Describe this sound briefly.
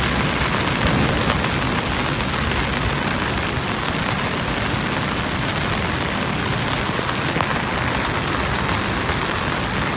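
Steady rain falling on wet paving and foliage, an even hiss throughout.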